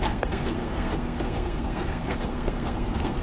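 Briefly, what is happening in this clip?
Sheets of printer paper rustling as a cat paws and stands on them, with scattered soft clicks and a faint steady hum underneath.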